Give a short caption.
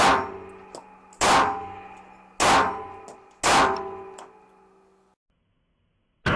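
AMT Automag II .22 Magnum (.22 WMR) semi-automatic pistol firing single shots in a steady string.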